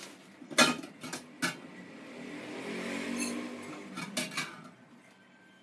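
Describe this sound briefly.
Clatter and knocks of kitchen pots and utensils.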